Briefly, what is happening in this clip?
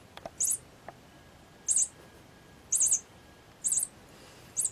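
High-pitched, bird-like twittering from a cat's feather wand toy as it is jiggled.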